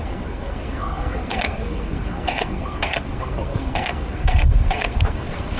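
Canon 5D Mark IV DSLR shutter firing in live view: about seven quiet single clicks at irregular intervals, half a second to a second apart. Near the end there are a couple of low thumps from handling the camera.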